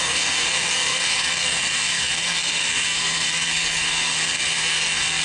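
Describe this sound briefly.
Sewing machine motor driving the bobbin winder, winding a bobbin the improper way.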